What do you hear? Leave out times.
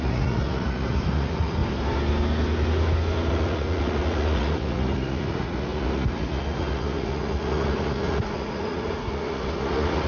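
Inside a Renault R312 diesel city bus under way.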